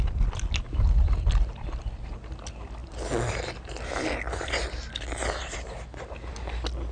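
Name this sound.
rooster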